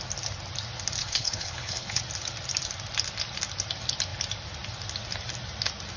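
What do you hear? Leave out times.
Hot oil sizzling steadily around breadcrumb-coated potato-and-egg kebabs as they deep-fry in a pan, a constant hiss with many small crackling pops.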